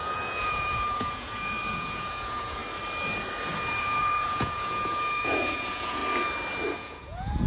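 VAKYOU VC001 cordless stick vacuum with a 400 W brushless motor running, a steady high whine over rushing air. Near the end the whine drops away and a lower tone slides down in pitch, with a thump.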